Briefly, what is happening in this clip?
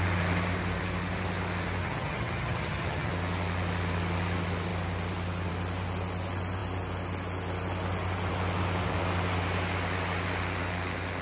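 Pressure washer spraying through a turbo nozzle, its spinning jet blasting concrete: a loud steady hiss of water that starts suddenly as the spray comes on, over a steady low hum.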